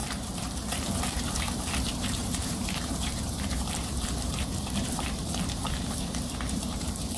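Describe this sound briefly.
Silicone whisk stirring a thick rouille paste in a glass bowl, with light irregular clicks and scrapes against the glass, as olive oil is whisked in a little at a time to emulsify the sauce.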